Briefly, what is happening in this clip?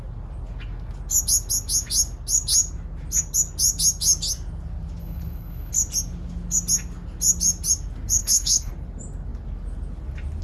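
Small aviary birds chirping.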